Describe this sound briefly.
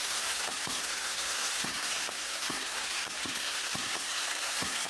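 Consumer 200-gram fireworks going off in a continuous barrage.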